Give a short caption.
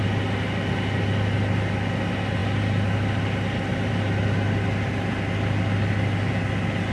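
An engine idling with a steady, deep, even hum.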